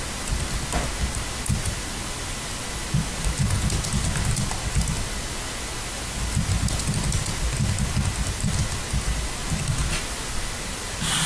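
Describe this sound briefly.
Typing on a computer keyboard in irregular bursts of keystrokes.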